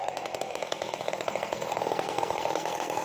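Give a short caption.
A home-built Stihl 070-type two-stroke chainsaw cutting through a felled trunk, its engine pitch rising and sagging as the chain bites into the wood.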